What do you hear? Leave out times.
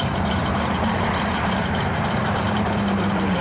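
Engine of a 1966 Chevy II Nova pro street car running loudly at a low, steady idle as the car creeps along.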